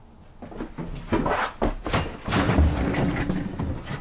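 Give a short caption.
Several people scrambling to their feet and hurrying through a doorway.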